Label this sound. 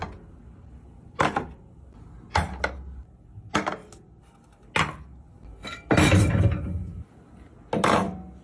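tabletop objects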